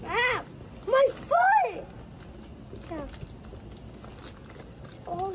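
Young girls' high-pitched wordless cries, three short ones in the first two seconds, then quieter voices near the end.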